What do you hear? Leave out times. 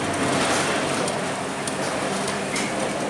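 Inside a moving Scania K230UB single-deck bus: its nine-litre five-cylinder diesel running steadily under a wash of tyre and road noise on a wet road, with light rattles from the body and fittings.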